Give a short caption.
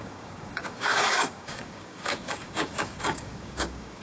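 Pencil scratching and rubbing on a pine board as dovetail joints are traced, with a run of quick clicks.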